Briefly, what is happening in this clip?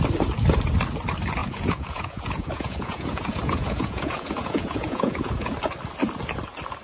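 Icelandic horses' hooves splashing through a shallow stream and clopping on stony ground, an uneven run of hoof knocks over the sound of running water.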